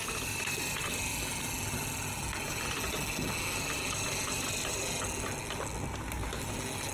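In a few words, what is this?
toy train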